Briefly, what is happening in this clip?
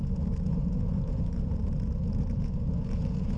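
Steady low rumble of wind buffeting and tyre noise from a bicycle ridden off-road on a cyclocross course.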